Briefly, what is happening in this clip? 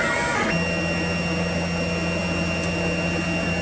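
Anycubic Kossel Plus delta 3D printer's stepper motors whining as the carriages drive the effector during automatic bed leveling.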